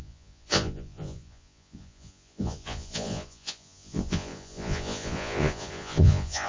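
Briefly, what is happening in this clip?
A string of clicks, knocks and rustles from objects being handled.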